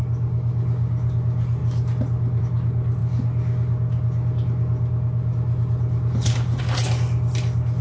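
A steady low electrical-type hum with a fainter steady tone above it. Near the end, a thin plastic sheet crinkles as the dough is lifted on it.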